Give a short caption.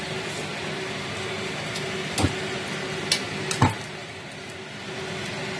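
Cooking sizzling in a stainless steel wok on a gas stove, over a steady low hum, with scattered light clinks of a utensil.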